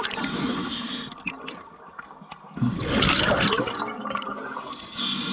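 Underwater bubbling and gurgling from a diver's exhaled air rushing past the camera. It comes in loud spells with a quieter lull in between, and a fresh burst starts suddenly about two and a half seconds in.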